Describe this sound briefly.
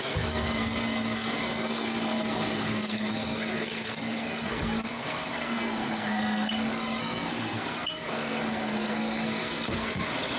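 Blue corded stick vacuum running steadily while pushed back and forth over carpet, its motor hum rising and falling with the strokes, with a few sharp knocks along the way.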